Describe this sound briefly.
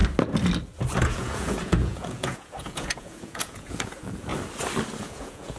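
Handling noise from a handheld camera being carried by someone walking: rustling, footsteps and scattered clicks and knocks as doors are opened and passed through.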